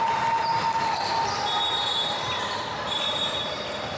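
Basketball game in a gym: a ball bouncing on the court over a steady din of voices echoing in a large hall, with a few thin, high squeaks.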